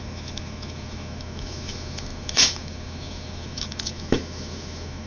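Two sharp clicks, the first about two and a half seconds in and much the louder, the second nearly two seconds later, amid faint light handling rustle.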